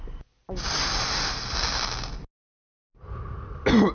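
A loud rushing hiss-like noise lasting about two seconds that cuts off abruptly, followed by quieter rustling noise and a sharp sound near the end.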